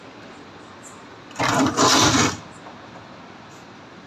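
A scraping, sliding noise in two quick rasps lasting about a second, around the middle, like a panel or door being slid aside.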